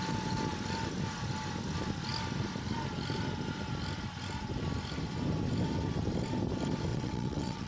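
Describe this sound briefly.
Kubota compact tractor's diesel engine running steadily while pulling a plank leveller through tilled soil.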